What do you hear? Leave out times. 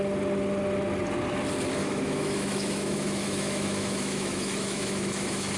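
Vanguard 13 hp petrol engine of a Terra-Vac Colt paddock vacuum running steadily, driving the suction through the wander hose.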